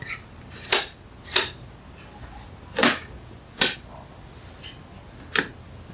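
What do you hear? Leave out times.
Small magnetic balls clicking as they snap together, in irregular single sharp clicks with a few short rattling runs.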